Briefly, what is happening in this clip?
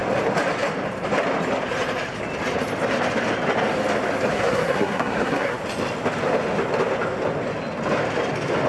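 A Melbourne W class tram running along the street amid passing car traffic.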